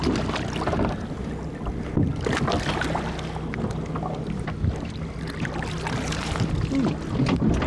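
Boat engine running with a steady low hum under wind and water noise, and a hooked red snapper splashing at the surface beside the hull. A sharp knock about two seconds in.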